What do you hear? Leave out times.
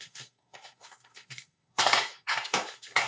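Hockey card pack wrappers crinkling and being torn open by hand, in irregular bursts of rustling.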